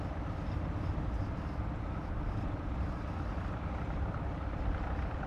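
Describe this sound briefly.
Fendt 724 tractor's six-cylinder diesel engine running steadily under load while pulling a six-furrow reversible plough.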